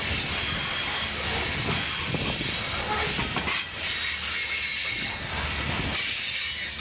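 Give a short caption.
A long freight train of coal hopper cars rolling by, with steady wheel rumble, clickety-clack over rail joints, and sharp metallic clanks and squeals now and then.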